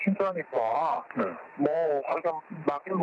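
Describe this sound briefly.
Only speech: a person speaking Korean in an interview, the voice thin and muffled as if band-limited.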